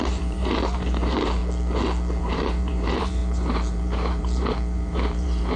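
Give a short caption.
Ritz Toasted Chips being bitten and chewed close to the microphone.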